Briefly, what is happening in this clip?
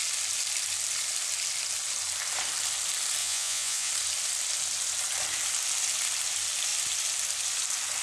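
Raw potato cubes frying in hot oil with cumin seeds in a kadai: a steady sizzle, with a few faint knocks.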